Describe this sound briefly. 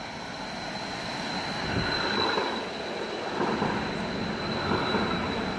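Low-floor tram pulling into an underground station platform.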